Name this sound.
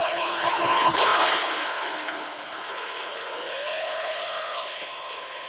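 RC plane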